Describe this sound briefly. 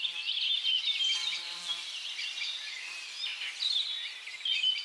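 Small birds chirping and twittering outdoors, many short high calls and quick rising and falling notes overlapping without a break.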